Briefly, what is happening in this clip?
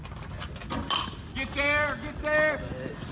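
Sounds of a baseball game.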